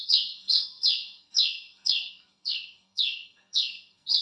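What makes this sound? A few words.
sunbird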